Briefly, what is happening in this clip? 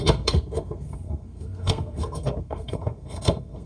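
Rapid, irregular clicks, taps and rattles of a kitchen faucet's pull-out spray hose being pushed and worked up through the faucet body from under the sink.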